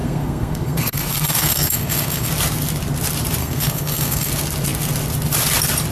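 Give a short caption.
A clear plastic zip bag crinkling as a hand rummages through it.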